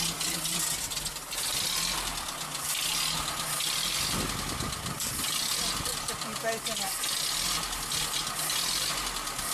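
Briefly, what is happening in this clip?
1924 Bullnose Morris Cowley's four-cylinder engine running at idle, still cold from a cold start.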